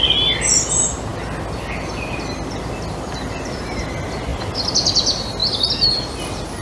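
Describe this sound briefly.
Wild birds singing.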